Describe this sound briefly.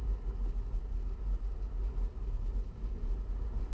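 Steady low rumble of a BMW 116i driving on a snow-covered road, heard from inside the cabin: tyre and engine noise, with a few faint ticks.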